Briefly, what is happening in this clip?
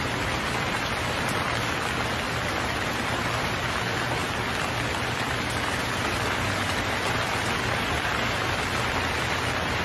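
Steady rain falling, an even, unbroken hiss of drops with no change in strength.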